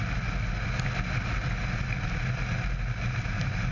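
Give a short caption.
Steady wind rush and wet-road tyre hiss from a Yamaha Super Ténéré cruising at highway speed, with the bike's parallel-twin engine running underneath. Scattered sharp ticks of rain hit throughout.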